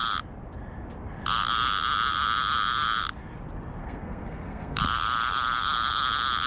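Conventional fishing reel's clicker buzzing in three bursts of one to two seconds as a hooked catfish works the line.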